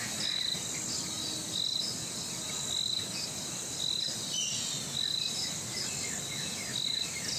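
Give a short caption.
Outdoor chorus of insects chirping with bird calls. Well into the clip the steady chorus drops away, a few sharp high bird chirps sound.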